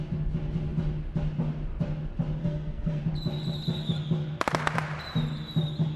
芳苑鄉芳苑村, Changhua County - Next to the temple
Next to the temple, Firecrackers, Traditional temple festivals
Zoom H6 MS